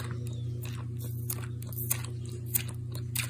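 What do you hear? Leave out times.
Baby spider monkey sucking milk from a baby bottle.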